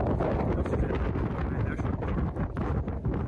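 Strong wind buffeting the camera's microphone: a loud, uneven low rumble.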